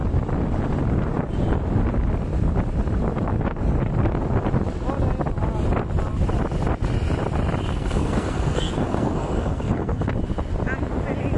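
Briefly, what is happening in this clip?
Wind buffeting the microphone on a moving motorbike or scooter, a steady loud rush with the road and engine noise of the ride underneath.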